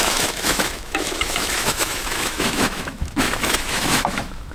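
Light rustling and scattered small clicks of gear being handled.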